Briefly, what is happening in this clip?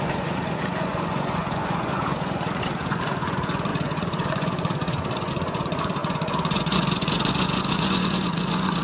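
5-inch gauge Polly Trojan miniature coal-fired steam locomotive, fitted with a Kordina exhaust, running steadily with a train of coaches: its exhaust beats and wheels rolling on the rails.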